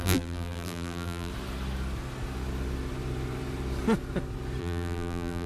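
Suzuki SJ413's carbureted 1.3-litre four-cylinder engine idling steadily just after a cold start, primed with HHO gas, with two brief sharp sounds about half a second and three and a half seconds in.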